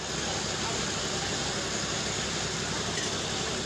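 Loud, steady machine noise with a low hum running under it, mixed with indistinct voices of people around.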